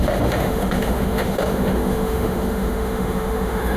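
Kittens' claws catching and scratching on a sisal-rope scratching post: a few short scratches in the first two seconds, over a steady low electrical hum.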